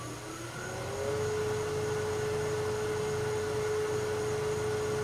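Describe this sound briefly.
Laguna wood lathe motor and newly fitted spindle spinning up.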